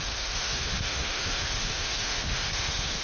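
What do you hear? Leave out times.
Steady loud hiss of skis sliding over snow, with wind buffeting the microphone underneath in low, uneven rumbles.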